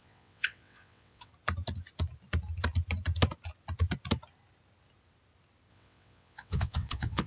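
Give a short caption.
Typing on a computer keyboard: quick runs of keystrokes in three groups, broken by short pauses.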